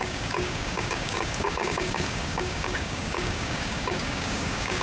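Raindrops tapping irregularly close by, a quick flurry of taps about one and a half seconds in, then thinning out to scattered single drips.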